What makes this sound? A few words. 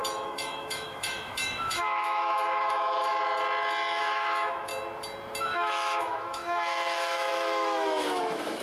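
train horn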